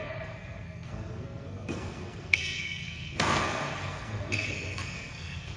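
Badminton rackets striking a shuttlecock during a rally: a sharp smack about two and a half seconds in and a louder hit about a second later, both echoing in the large hall.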